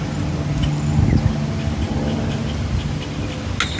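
A single sharp click near the end, from wiring connectors being handled, over a steady low hum and faint rustling.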